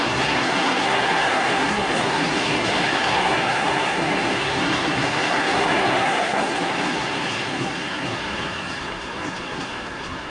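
CrossCountry diesel passenger train passing at speed over a level crossing, its wheels clattering on the rails. The sound fades away over the last few seconds as the rear of the train goes by.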